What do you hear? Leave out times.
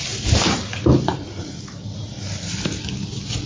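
Fingers rubbing and scratching through hair on the scalp during a head massage, a soft scratchy rustle.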